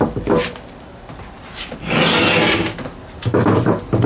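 Aluminium Harley-Davidson crankcases and a transmission case knocking and scraping on a steel-topped workbench as they are shifted and pushed together for a test fit: a few knocks at the start, a scrape lasting about a second about two seconds in, then a quick run of knocks near the end.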